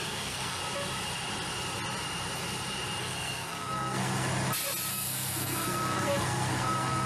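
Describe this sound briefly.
Heavy truck engine running slowly under load as it drives onto a cargo ramp.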